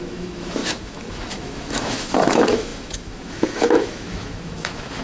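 Handling noise as a rubber mallet, scissors and a small cardboard hardware box are set down on a carpeted floor: a soft rustling knock, then a sharp click about three and a half seconds in and a smaller click a second later.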